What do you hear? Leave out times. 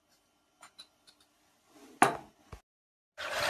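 A wooden spoon stirring milk in a plastic mixing bowl.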